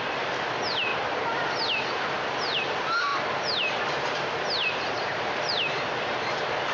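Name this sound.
bird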